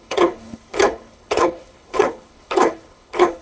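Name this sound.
clock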